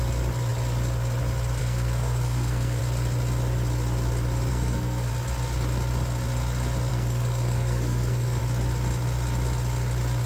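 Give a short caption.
Boat motor running at a steady speed, a constant low drone that does not change.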